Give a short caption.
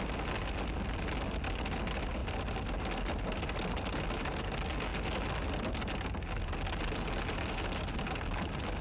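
Torrential rain and hail pounding on a car's roof and windshield, heard from inside the car as a loud, dense, unbroken drumming over a low rumble of wind and driving noise.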